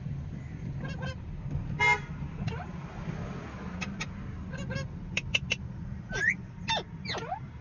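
Alexandrine parakeets calling inside a moving car: short squawks and clicks, a loud nasal call about two seconds in, and quick rising and falling whistles near the end, over the steady hum of the engine and road.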